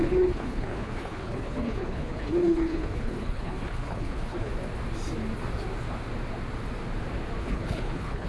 On the platform waiting for the train, Message broadcasting station, Sony PCM D50 + Soundman OKM II